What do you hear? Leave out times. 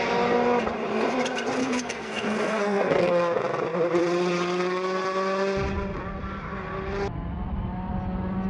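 Hyundai i20 Coupe WRC rally car's turbocharged 1.6-litre four-cylinder engine at full effort, the note rising and dropping again and again through hard acceleration and gear changes, in several short passes cut one after another.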